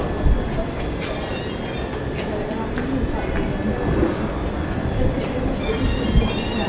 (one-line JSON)
{"title": ":jaramanah: :mazin in the streets I: - twentythree", "date": "2008-10-18 07:29:00", "latitude": "33.49", "longitude": "36.33", "altitude": "673", "timezone": "Asia/Damascus"}